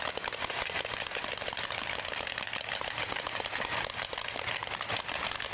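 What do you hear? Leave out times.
Fireworks barrage firing continuously.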